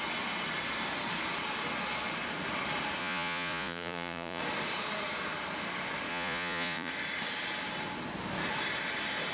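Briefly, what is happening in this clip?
Shrink-wrap packaging machines (an L-type corner film sealer with its shrink tunnel) running with a steady mechanical whir.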